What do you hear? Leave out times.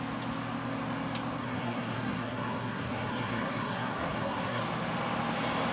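John Deere C670i HillMaster combine harvester running while harvesting wheat.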